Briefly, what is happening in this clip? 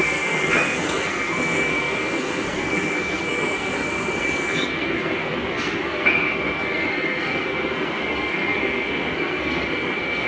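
Steady, loud drone of running foundry machinery, with a constant high-pitched whine over a lower hum and a few faint ticks.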